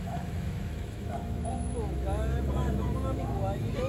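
Onlookers' voices calling out over a steady low rumble, with the voices thickening from about a second in and the rumble swelling around the middle.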